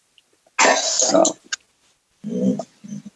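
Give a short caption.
A dog barking over a video-call microphone, in separate bursts.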